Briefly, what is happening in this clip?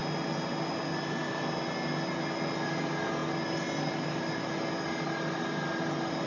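Electric potter's wheel running at speed while clay is centered on it: a steady whir with a faint constant whine.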